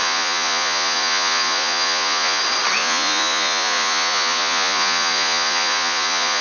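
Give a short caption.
Homemade drill made from a small DC motor with a chuck, running at high speed with a high whine over a steady hiss as the bit drills into a sheet.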